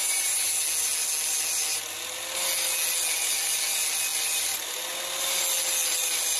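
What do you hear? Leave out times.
Angle grinder running continuously, its abrasive disc grinding the steel teeth of a hedge trimmer blade to sharpen them.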